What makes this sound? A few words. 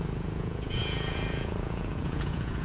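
road traffic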